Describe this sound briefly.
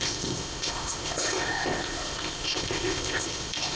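Close-up eating sounds: chewing and sticky clicks of rice being mixed and eaten by hand, many short sharp clicks.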